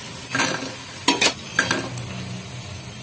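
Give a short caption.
Steel slotted spoon clinking and scraping on a ceramic plate as fried bondas are tipped onto it.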